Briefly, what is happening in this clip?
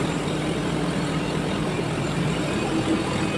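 Truck engine running hard and blowing a rushing blast of water and mist out of its exhaust pipe, flushing the pipe clean.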